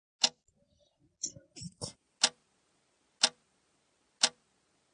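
Clock ticking, one sharp tick a second, as the second hand steps. A few fainter short sounds come about one and a half seconds in.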